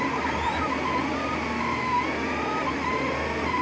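Anycubic Kossel delta 3D printer printing: its stepper motors whine in tones that keep shifting and stepping in pitch with each move, over a steady whirr of fan noise.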